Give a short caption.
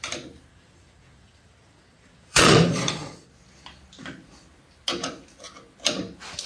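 Screwdriver tips clicking and scraping against the steel snap ring and housing of a John Deere 4440 tractor's PTO bearing quill held in a vise, as the stubborn ring is pried at. The clicks and knocks come irregularly.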